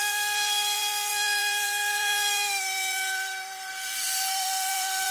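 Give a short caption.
Electric motor and pusher propeller of a modified Radjet foam model jet run up to full throttle, held in the hand before launch.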